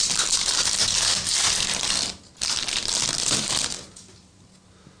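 Crinkling of a trading card pack's wrapper as it is opened and the cards are pulled out, in two stretches with a short break between, stopping about three and a half seconds in.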